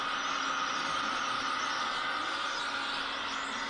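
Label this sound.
RC excavator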